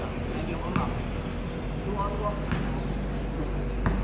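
Basketball bouncing on an outdoor hard court: a few separate sharp bounces, the loudest about a second in, another a little before three seconds, and one at the very end.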